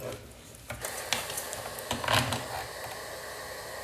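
Clicks and light rattling of a car antenna plug and cable being handled and pushed into the antenna socket on the back of a car radio head unit, over a faint steady hiss.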